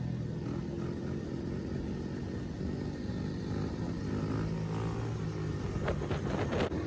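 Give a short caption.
Several mini motorcycles running together in a group ride, their small engines revving as the riders pull wheelies, so the engine pitch keeps rising and falling.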